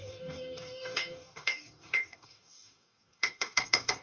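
Plastic spoon stirring a yeast mixture in a ceramic mug, clinking against its sides: a few separate taps, then a quick run of taps near the end.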